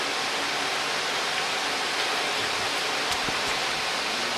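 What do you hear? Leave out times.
Steady, even background hiss, with a few sharp clicks of chopsticks against a plate as food is arranged on it.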